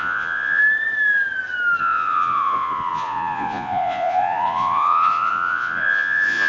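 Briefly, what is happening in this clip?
Fire engine's siren on wail.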